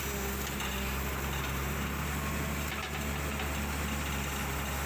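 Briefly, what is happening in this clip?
Hydraulic excavator's diesel engine running steadily, heard from the operator's cab, its low tone rising and easing a little as the boom and bucket dig and lift wet mud.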